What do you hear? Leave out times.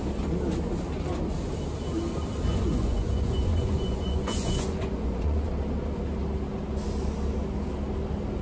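Cabin sound of a 2006 New Flyer D40LF diesel city bus under way.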